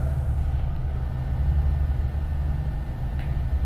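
A steady low rumble with a faint background hiss.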